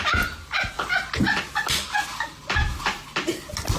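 A person laughing hard in short, gasping, breathless bursts, with several knocks and bumps as the phone is jostled.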